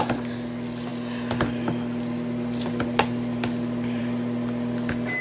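Microwave oven running with a steady hum, with a few light clicks and knocks. Near the end the hum stops and the microwave's high beep sounds as the heating cycle finishes.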